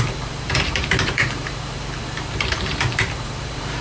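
Typing on a computer keyboard: a few short runs of key clicks, with a pause of about a second in the middle.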